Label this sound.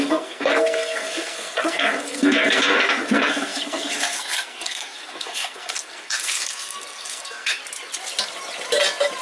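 rooster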